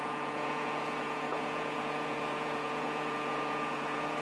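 Steady electrical or machine hum made of several steady tones over a low hiss, with a single faint click about one and a half seconds in.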